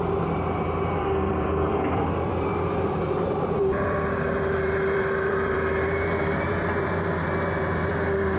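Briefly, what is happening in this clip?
Wheeled excavator's diesel engine running steadily under digging load, with a held tone over the engine hum as the bucket digs and swings soil.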